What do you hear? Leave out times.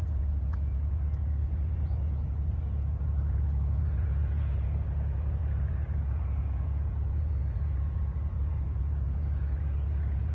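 Steady low engine rumble of a large ship and its tug getting under way in the harbour, an even hum with no change in pitch.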